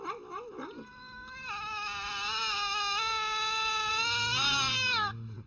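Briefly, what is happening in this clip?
Domestic cats calling: first a quick run of short warbling cries.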